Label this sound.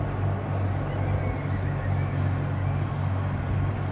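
diesel railcar engine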